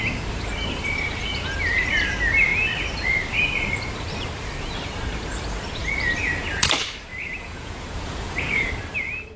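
One sharp air rifle shot about six and a half seconds in, over small birds chirping and twittering, which cut off abruptly near the end.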